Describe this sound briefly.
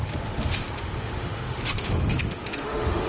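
Wind buffeting a head-mounted camera's microphone up in a utility bucket, over a steady low drone. Scattered short clicks and knocks come from a hot stick being worked against line hardware.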